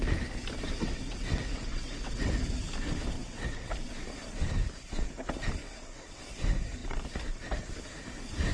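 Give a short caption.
Full-suspension mountain bike being ridden along a dirt forest trail: knobby tyres rolling over dirt and roots, and the bike rattling, with many small knocks and clicks throughout over a steady low rumble.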